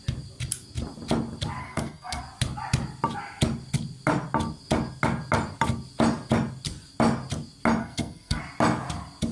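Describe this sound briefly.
Wooden pestle pounding chopped green chilies in a clay mortar.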